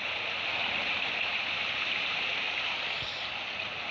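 Steady rushing noise like running water, even throughout with no distinct splashes.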